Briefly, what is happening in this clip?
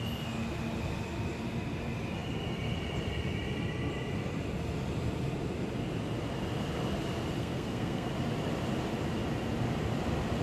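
New York City subway train of R160 cars pulling out of the station and picking up speed.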